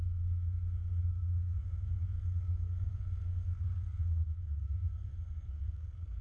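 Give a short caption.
Jeep's engine running steadily while driving on a gravel track, heard from inside the cab as a deep, constant rumble.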